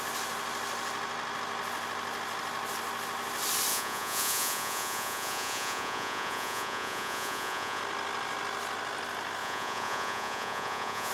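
A four-row rice combine harvester's engine running steadily at constant speed while the machine stands still. Two short bursts of noise come about three and a half and four and a half seconds in.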